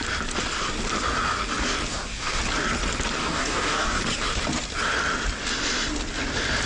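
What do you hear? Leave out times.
Mountain bike riding down a bumpy dirt trail: tyres rolling on dirt and the bike rattling, with many sharp knocks over bumps, under wind buffeting the microphone.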